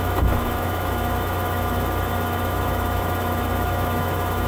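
Steady electrical mains hum and buzz, with a soft low bump about half a second in.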